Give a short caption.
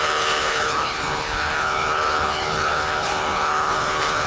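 Electric hair clipper buzzing steadily as it trims a beard along the jaw and neck.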